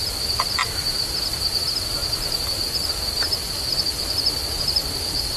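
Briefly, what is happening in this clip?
Steady, rapidly pulsing high-pitched trill of insects in the brush.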